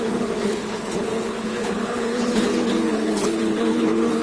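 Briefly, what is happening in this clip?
A swarm of bees buzzing: many wings humming at several overlapping, wavering pitches, with a bee passing closer and louder now and then.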